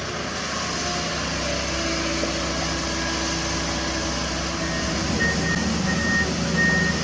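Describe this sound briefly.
Komatsu PC195LC crawler excavator's diesel engine running steadily while it digs, its note shifting as the hydraulics take load.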